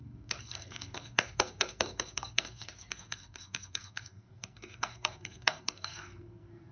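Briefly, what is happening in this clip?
Metal spoon beating a thick, creamy paste in a bowl: rapid clicks and scrapes of the spoon against the bowl's sides, breaking off briefly a few times, over a faint low hum.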